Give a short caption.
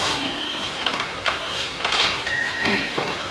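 Room noise during a pause in speech, with scattered small clicks and rustles and a brief faint high tone.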